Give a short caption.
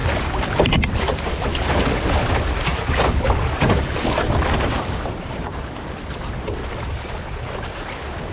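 Water sloshing and splashing around a paddled outrigger canoe in choppy sea, with wind buffeting the microphone.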